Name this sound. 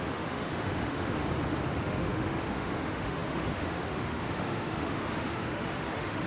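surf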